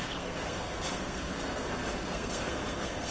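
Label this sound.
locomotive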